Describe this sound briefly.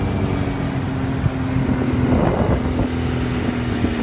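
Dune buggy engine running at a steady speed while the buggy drives over sand, heard from on board.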